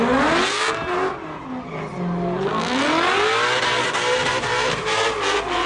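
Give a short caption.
A car's engine revving hard and over and over during a burnout, its pitch climbing and dropping again and again, with the rear tires spinning and squealing on the pavement.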